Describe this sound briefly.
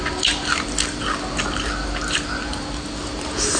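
Close-up crunchy chewing and biting of frozen passionfruit pulp coated in black sesame seeds, with many small sharp crackles and a few louder crunches.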